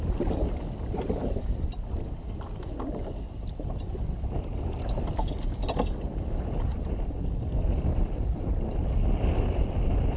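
Wind buffeting the microphone and water lapping against the hull of a drifting jet ski, a dense low rumble with no engine running. A few light clicks come about five and a half seconds in.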